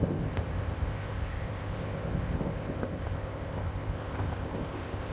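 A vehicle driving on a dirt forest road: a low, steady rumble of engine and tyres with a held hum over it and a few light knocks from the rough surface.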